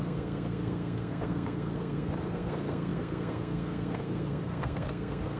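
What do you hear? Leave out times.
Motorboat engine running steadily at speed while towing a tube, with the wake water rushing and wind buffeting the microphone.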